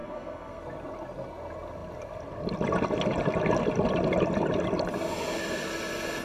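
Scuba diver breathing through a regulator, heard underwater: a rush of exhaled bubbles about two and a half seconds in, lasting a couple of seconds, then a short hiss of the regulator on the next breath, over a low steady underwater rumble.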